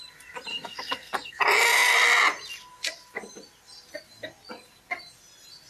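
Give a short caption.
Animal calls.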